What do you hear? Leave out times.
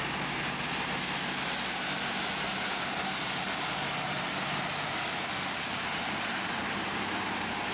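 Dive boat under way: a steady engine drone under a loud, even rush of noise.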